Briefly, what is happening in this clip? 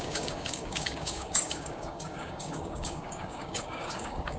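Irregular light clicks of a dog's claws on pavement as it trots beside a moving bicycle, over a steady low rumble of tyres and wind on the microphone.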